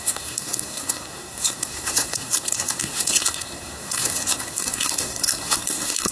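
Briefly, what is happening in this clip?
Slime being pressed by hand: a tub of foam-bead slime gives runs of crackling and a few sharp pops.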